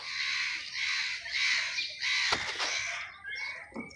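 Crows cawing: a run of about five harsh caws in the first three seconds, then fading.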